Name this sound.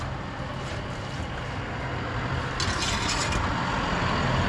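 fish chopping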